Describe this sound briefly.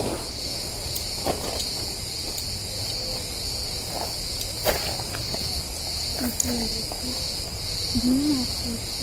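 Insects chirping in a steady, pulsing chorus, with scattered rustles and light clicks of tent fabric and poles being handled.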